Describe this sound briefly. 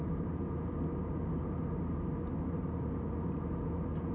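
Steady cabin drone of an Airbus A320-232 in flight: its IAE V2500 engines and the airflow over the fuselage, a loud even roar with several steady hum tones running through it and no change in pitch or level.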